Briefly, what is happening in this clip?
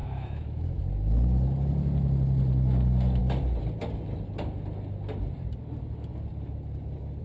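1954 Dodge M37 Power Wagon's flathead straight-six engine running while the truck drives.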